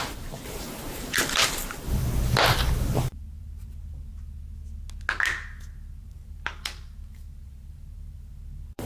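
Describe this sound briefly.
Knuckles cracking.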